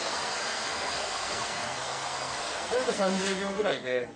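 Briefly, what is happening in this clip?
Handheld hair dryer running steadily on damp hair, an even blowing noise with a faint high whine.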